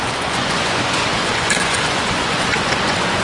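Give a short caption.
Campfire burning: a steady hiss with a few sharp crackles and pops scattered through it.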